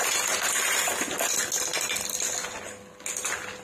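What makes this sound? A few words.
plastic toys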